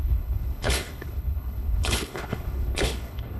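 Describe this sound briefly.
Army Armament R18 Glock 18C replica, a green gas blowback airsoft pistol, firing shot after shot.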